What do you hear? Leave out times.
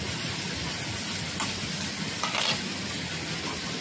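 Running water.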